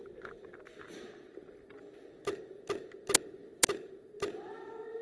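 WE G18C gas-blowback airsoft pistol firing five single shots about half a second apart, each a sharp crack. Near the end a siren starts up, rising and then holding its pitch, sounding the end of the game.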